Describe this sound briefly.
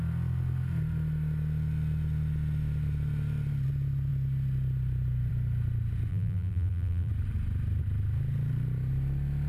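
Ducati Multistrada 1200's V-twin engine heard on board while riding through bends, its pitch rising under acceleration and falling when the throttle is rolled off, over a steady rush of wind. The level drops briefly a few times.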